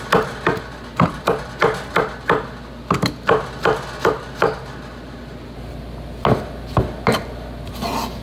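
Knife chopping mushrooms on a wooden cutting board: a steady run of sharp chops, about three a second, for nearly five seconds, then a pause and three more chops.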